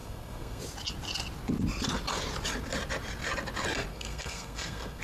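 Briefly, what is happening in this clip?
Cardstock and paper being handled: faint rustling and sliding with a quick run of sharp crackles and taps as a paper drip-edge lid is slid and pressed onto a paper cake-slice box.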